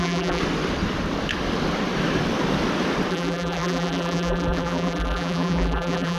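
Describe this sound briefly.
Surf washing over a rocky shoreline, a steady rush of water with wind buffeting the microphone.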